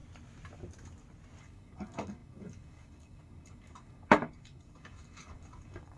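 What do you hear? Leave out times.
Scattered small knocks, clicks and rustles of dishes and things being handled on a dining table.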